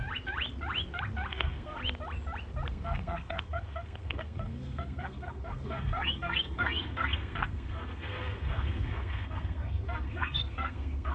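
Newborn baby rabbits squeaking: many short, high squeaks that each rise in pitch, several a second, over a steady low rumble.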